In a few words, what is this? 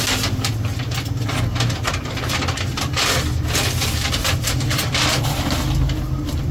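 handling noise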